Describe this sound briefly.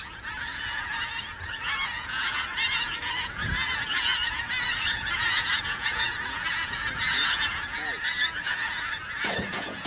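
A large flock of wild geese flying and calling, a dense unbroken honking chorus.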